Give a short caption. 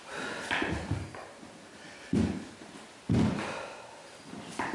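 Burpees on a hardwood floor.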